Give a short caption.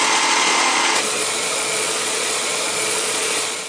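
Bosch electric jigsaw running and cutting through plywood, a steady motor noise with a blade rasp.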